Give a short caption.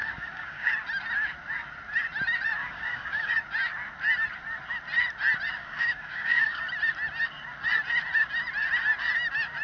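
A large flock of snow geese calling all at once: a steady din of many overlapping honks with no break.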